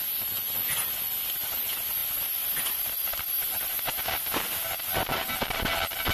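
Automatic three-layer disposable face mask making machine running with a steady mechanical hiss. About two-thirds of the way in it grows louder with a fast run of clicks and knocks.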